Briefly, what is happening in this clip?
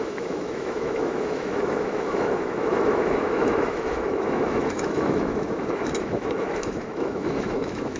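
Mountain bike riding fast over a dirt singletrack: a steady rumble of tyres on the trail, with scattered clicks and rattles from the bike.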